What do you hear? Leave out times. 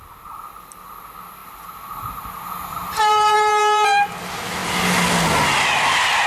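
Electric locomotive-hauled Intercités train of Corail coaches passing at speed.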